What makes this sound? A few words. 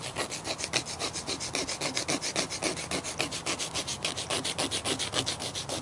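wood sanding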